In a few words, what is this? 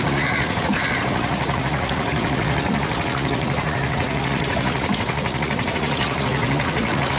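boat engine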